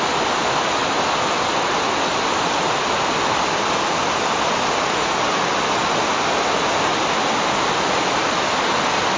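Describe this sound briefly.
Steady, even rushing noise that does not change, in the manner of flowing water.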